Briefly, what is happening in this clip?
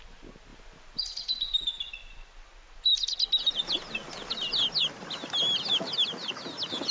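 Small birds chirping rapidly and without pause over a soft background hiss.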